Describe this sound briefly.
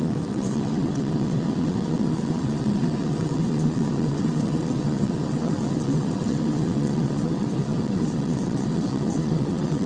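Steady cabin noise inside an Airbus A320 descending on final approach: an even low rumble of engines and airflow with a faint steady whine, and a few light ticks.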